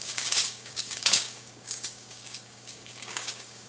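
Thin Bible pages being leafed through: several short crinkly rustles, the loudest about a second in.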